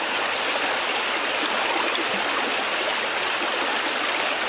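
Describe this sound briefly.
Shallow stream rushing steadily over rocks, a dense, continuous water noise.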